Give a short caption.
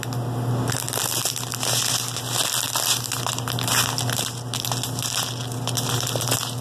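Small plastic zip bags of diamond-painting drills crinkling and rustling as they are handled, with many irregular sharp crackles.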